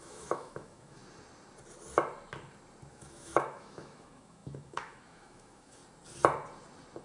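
Chef's knife slicing a potato into rounds, the blade knocking on a wooden cutting board at each cut, about one uneven knock a second.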